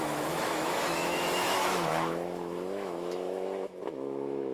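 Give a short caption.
Rally car at speed on a gravel stage: its engine note climbs and falls through gear changes under a loud rush of tyres and flung gravel as it passes.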